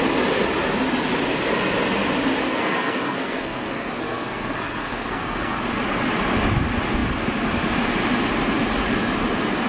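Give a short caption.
Freight train passing close by.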